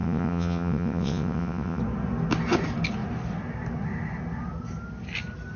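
A steady low hum with a few faint clicks of small plastic parts being handled, here a disassembled brake light switch. A faint thin tone rises slowly in the last second or so.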